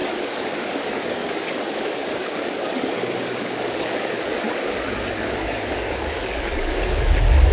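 Shallow stream running over a gravel bed: a steady rush of water, with a low rumble building near the end.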